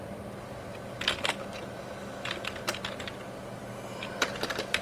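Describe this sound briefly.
Typing on a computer keyboard: keys clicking in several short bursts, with pauses between them.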